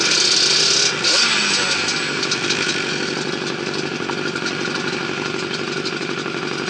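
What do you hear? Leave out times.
Sport quad engines running while riding in traffic, a steady drone with bursts of louder rushing noise.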